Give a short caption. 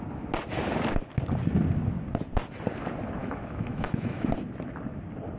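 A 12-shot aerial firework cake firing its shells one after another into the sky.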